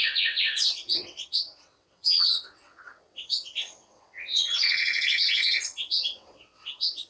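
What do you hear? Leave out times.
Chorus of European finches (goldfinch, greenfinch and siskin) singing. Bursts of bright twittering, short whistled notes and fast trills follow one another, with brief pauses between phrases.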